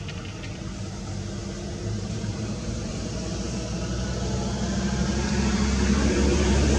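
A motor vehicle's engine running, growing steadily louder as it approaches, then dropping away sharply just before the end as it passes.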